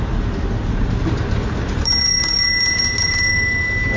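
A small bell rings about two seconds in, a clear tone that keeps ringing on while its higher, shimmering overtones pulse and fade, over a steady low background rumble.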